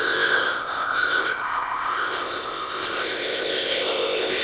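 Scale RC MAN 8x8 trial truck's drivetrain whining steadily as it crawls over a log and rocks.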